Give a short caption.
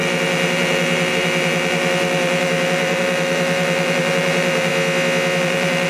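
Old Krumrein & Katz jointer running steadily, its three-knife cutter head giving a constant whine over the machine's hum.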